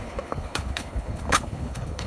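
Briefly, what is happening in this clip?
Skateboard wheels rolling on concrete with sharp clacks of the board scattered through, several of them loud, from pops and landings.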